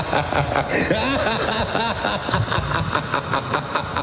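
A cackling laugh on the show's soundtrack, in quick repeated pulses about four to five a second, its pitch swooping up and down.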